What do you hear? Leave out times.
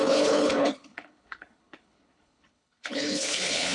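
Pressure washer spraying a high-pressure water jet onto metal parts and concrete, running in three bursts with pauses between: the pump starts when the trigger is pulled and stops when it is released.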